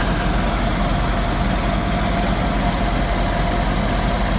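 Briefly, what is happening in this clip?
Mercedes-AMG E63 wagon's twin-turbo 5.5-litre V8 idling steadily, a low even rumble with a steady hum on top.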